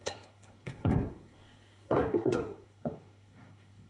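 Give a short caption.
Metal engine parts knocking and clunking against a wooden workbench as the fuel rail and injectors are taken off a BMW M20 intake manifold.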